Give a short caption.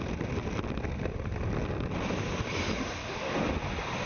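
Loud, steady rush of freefall wind buffeting a helmet-mounted camera's microphone during a skydive.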